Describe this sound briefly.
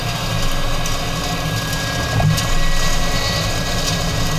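Steady low engine hum from a pickup truck crawling along a rough dirt track behind a tractor towing a mower.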